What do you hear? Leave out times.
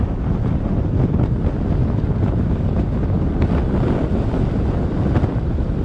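Steady, loud wind rumble on the camera's microphone while a Jeep drives a gravel desert track, with road and vehicle noise underneath.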